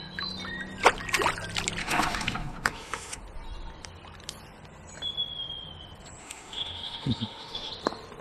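Birds calling with short whistles. A burst of rustling and clattering handling noise lasts about two seconds, starting a second in.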